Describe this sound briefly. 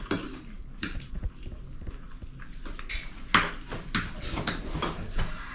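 Dishes and cutlery clinking and knocking together in many quick, irregular clicks.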